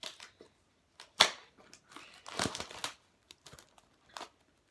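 Packaging being crinkled and torn open by hand: a few short rustles, a sharp crackle about one and a half seconds in, then about a second of dense crinkling, with a few faint ticks near the end.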